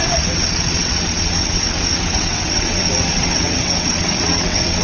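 Crickets chirring steadily, a constant high-pitched trill, over a low rumble.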